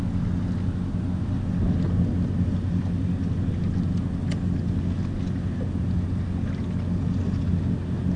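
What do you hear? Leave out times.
Boat engine running steadily at idle: a low, even hum that does not change.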